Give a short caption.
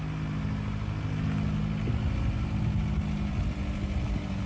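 A small Volkswagen pickup's engine running at low speed as it slowly tows a light trailer.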